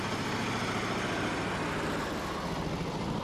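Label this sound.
horn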